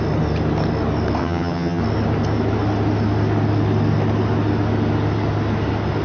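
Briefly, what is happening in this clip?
Steady machine drone with a low hum and a faint high whine.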